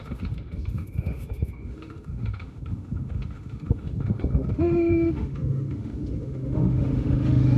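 Pedal tricycle rolling along a road, its sidecar frame rattling and clattering over bumps. A short flat tone sounds about four and a half seconds in, and near the end a motor vehicle's engine hum rises as it comes close.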